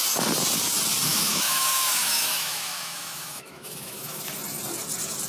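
Angle grinder grinding a steel knife blank clamped in a vise: a loud hissing rasp that fades after about three seconds, then a quieter scraping noise.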